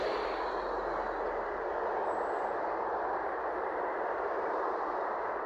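Steady road-traffic noise: cars passing and a green LiAZ 5292.67 low-floor city bus pulling in to the stop, an even rush of engines and tyres with no distinct events.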